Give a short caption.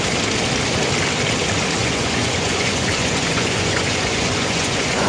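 A fast, shallow mountain river rushing over rocks: a steady, unbroken rush of water.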